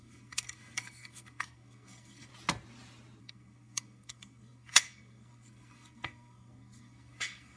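Scattered light clicks and taps of a two-part epoxy applicator gun and hand tools being handled over a snowblower engine's crankcase, with one sharp click about four and a half seconds in. A steady low hum runs underneath.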